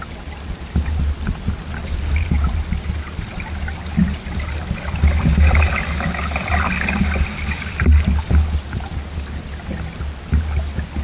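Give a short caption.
Small waves lapping and slapping against a kayak's hull as it sails slowly, with wind rumbling on the microphone.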